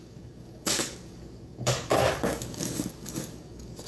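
Scissors snipping through rubber bands around a packed cardboard box, each cut a sharp snap: one about a second in, then a louder pair just after two seconds, with light paper and cardboard rustling between.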